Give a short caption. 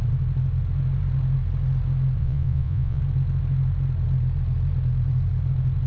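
Ford 8N tractor's four-cylinder flathead petrol engine running steadily.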